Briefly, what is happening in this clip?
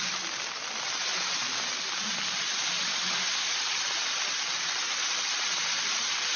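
Heavy rain falling steadily, a dense continuous hiss.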